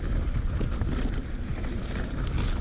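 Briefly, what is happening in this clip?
Mountain bike riding fast down a rough dirt trail: continuous wind buffeting on the microphone and tyre rumble, with frequent rattles and knocks as the bike jolts over rocks and steps.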